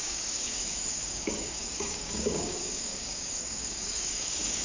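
Crickets chirring steadily and faintly in the background, with three light clicks, like a metal spatula tapping the frying pan, about a second and a half, two and two and a half seconds in.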